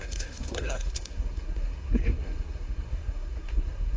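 A dog's metal collar hardware jingling for about a second near the start, as the wet dog moves along the bank. Steady wind rumble on the microphone runs underneath.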